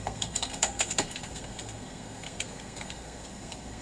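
Typing on a computer keyboard: irregular keystroke clicks, thicker in the first second or so and sparser after, over a low steady hum.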